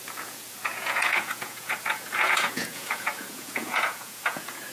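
Perplexus Epic maze sphere being turned in the hands, its ball rattling and clicking irregularly along the plastic tracks inside, in clusters of clicks that start about a second in.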